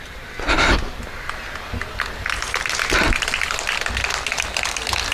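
Audience applauding, the clapping building up about two seconds in and thinning out near the end.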